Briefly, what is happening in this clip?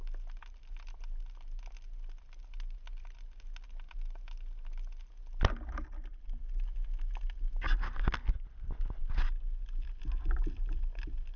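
Underwater.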